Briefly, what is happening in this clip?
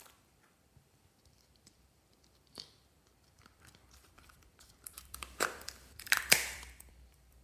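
Plastic containers being handled and opened by hand: sharp, separate snaps and clicks of plastic lids and shells, with the sticky pulling of slime squeezed out into a tray.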